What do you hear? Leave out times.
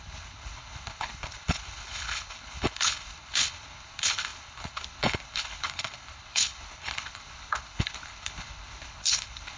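Machete blade striking a wooden stick as it is chopped and shaped.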